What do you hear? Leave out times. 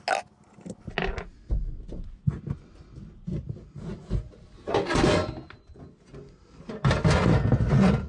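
A steel breaker-panel cover being taken off by hand. A run of small clicks and metal rattles comes as the cover screws are backed out with a screwdriver.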